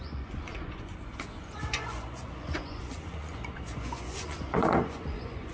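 Tea things and a plastic water bottle being handled on a glass-topped table: a few light clicks and knocks, then one louder, short knock about four and a half seconds in, over a steady low background hum.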